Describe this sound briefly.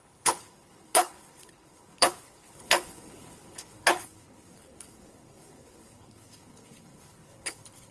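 Hatchet chopping into a log: a run of about nine sharp wooden strikes.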